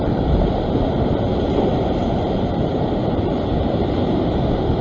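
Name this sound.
ocean waves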